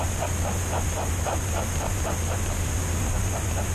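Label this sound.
pen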